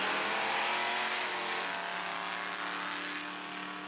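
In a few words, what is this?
car engine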